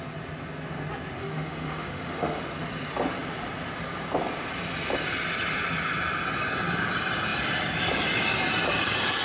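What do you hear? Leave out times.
Steam locomotive No. 2409 'King George' and its passenger coaches rolling slowly past.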